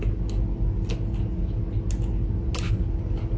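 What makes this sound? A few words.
book pages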